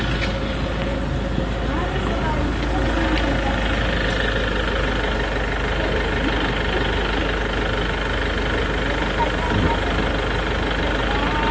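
A motor vehicle engine idling steadily.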